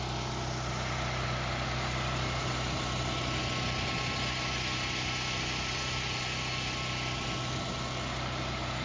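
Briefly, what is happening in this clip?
Walk-behind tractor's small air-cooled petrol engine running steadily while the machine drives along the road.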